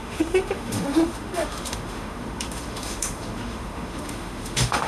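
Table sounds during a meal of takeout fried chicken: scattered light clicks and taps of utensils and containers, with faint low voices in the first second and a half and one louder short sound near the end.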